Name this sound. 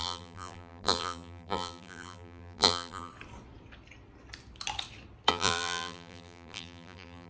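spoon and bowl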